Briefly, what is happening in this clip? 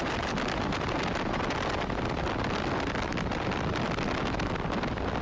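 Heavy wind rushing over the microphone on a moving Suzuki GSX600F motorcycle, with its inline-four engine running underneath at a steady pace.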